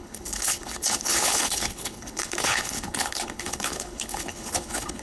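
Foil trading-card pack wrapper being torn open and crinkled by hand: a run of irregular crinkling and tearing noises that die away near the end.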